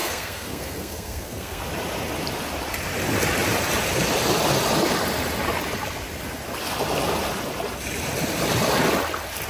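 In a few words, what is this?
ocean waves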